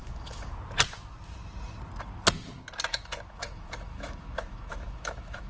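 Irregular light metallic clicks and clacks as the ICS 695 chainsaw's side-cover nut is turned by hand and the bar and chain shift on their mount, with two sharper knocks about a half and two seconds in.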